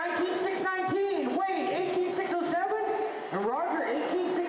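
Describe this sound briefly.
Electric RC buggies' brushless 17.5-turn stock motors whining as they lap the track.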